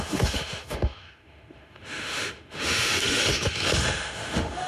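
Handling noise from a phone: a few knocks in the first second, then, after a short lull, a rustling, scraping hiss with small clicks as fingers cover and rub against it.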